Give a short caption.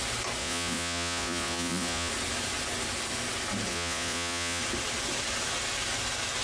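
Sliced onions and celery frying in freshly added olive oil in a skillet: a steady sizzle.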